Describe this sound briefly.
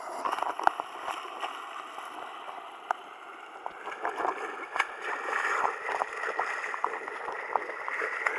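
Whitewater river rushing and splashing right at a helmet camera riding on the water's surface, with many small splashes and droplet ticks from a swimmer's arm sweeping through the water.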